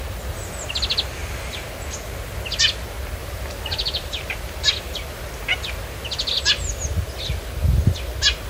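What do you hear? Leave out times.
Small songbirds calling faintly.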